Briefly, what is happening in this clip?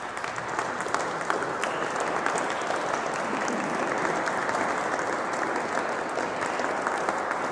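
Audience applauding.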